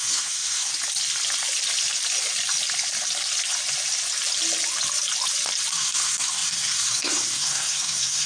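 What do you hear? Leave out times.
Eggs frying in oil in a steel kadai: a steady sizzling hiss.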